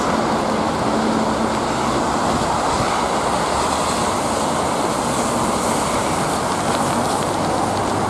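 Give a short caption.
Gusty storm wind blowing over the microphone, mixed with the steady rushing of a twin-engine jet airliner's engines as it comes in to land in a strong crosswind.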